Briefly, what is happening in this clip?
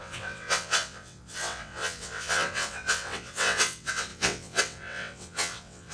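Heater-cooler water-line connectors and circuit tubing being handled.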